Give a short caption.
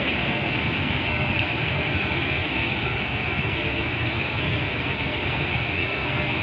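Kobelco SK200 excavator's diesel engine running steadily at a constant pitch, with a steady hiss over it.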